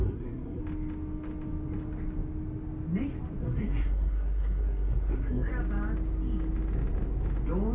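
Metro train running on its elevated line, heard from inside the carriage: a steady running rumble with a steady hum over it. The rumble grows louder about four seconds in, and the hum fades near the end.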